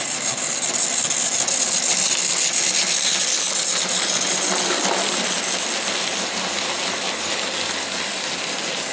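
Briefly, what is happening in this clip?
Model railway locomotives running on the layout: a steady mechanical hum with rattle from the models and their wheels on the track.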